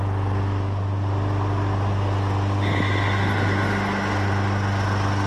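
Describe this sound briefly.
Petrol push lawn mower engine running steadily.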